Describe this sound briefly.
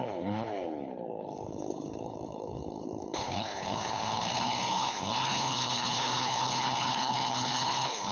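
Petrol chainsaw with a 22-inch bar cutting through a mahogany trunk: the engine revs high and sags again and again as the chain bites into the wood.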